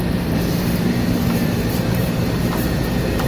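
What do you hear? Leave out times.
Refrigerated drink coolers humming: a steady low mechanical hum made of several constant tones, with a few light clicks.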